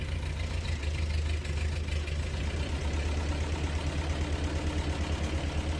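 1948 Ford 8N tractor's four-cylinder flathead engine idling steadily, with the choke pulled out a little. It is running on a carburetor that still has bugs to be worked out.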